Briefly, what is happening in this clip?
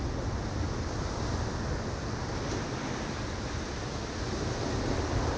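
Ocean surf breaking on a sandy beach, a steady rush of waves, with wind buffeting the microphone in a deep rumble.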